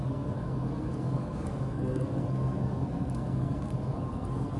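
Steady low mechanical hum of machinery or ventilation in an industrial room, with a faint steady higher tone above it and a few faint ticks.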